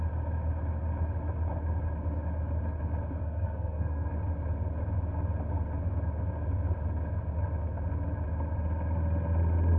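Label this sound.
golf cart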